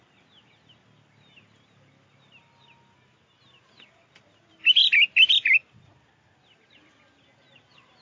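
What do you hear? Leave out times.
Caged sooty-headed bulbul singing.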